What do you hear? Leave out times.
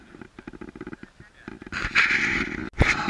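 Crunching and scuffing in snow close to the camera.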